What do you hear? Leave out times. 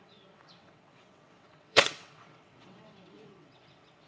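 A single shot from a Precihole NX100 air rifle firing a .177 pellet.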